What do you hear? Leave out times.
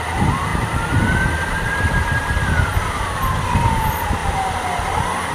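Ambulance siren in a slow wail.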